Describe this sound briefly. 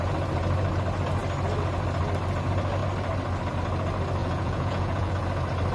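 Diesel engines of a farm tractor and a JCB backhoe loader running steadily: an even low hum with no revving.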